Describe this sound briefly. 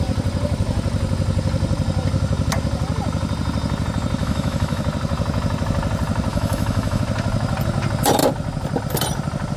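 Small engine running steadily.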